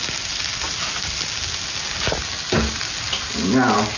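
Shrimp fried rice sizzling steadily in a nonstick skillet on a gas burner, with a few faint taps.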